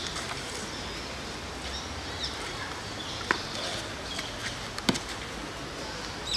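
Birds chirping in short high calls over a steady outdoor background, with two sharp clicks about a second and a half apart in the middle.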